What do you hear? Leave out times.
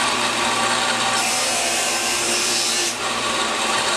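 Table saw running and cutting spline slots through the corners of a mitered black walnut frame in a spline jig, a steady machine sound.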